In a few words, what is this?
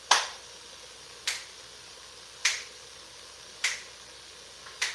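finger snapping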